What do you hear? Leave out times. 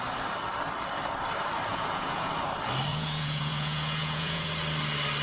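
Toyota 2KD four-cylinder turbodiesel droning at highway speed, heard from inside the cabin with road and wind noise.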